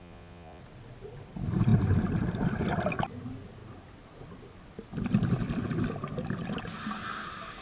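Scuba diver's exhaled breath bubbling out of the regulator past the camera underwater, twice, about three and a half seconds apart, each a loud bubbling rush lasting one to two seconds.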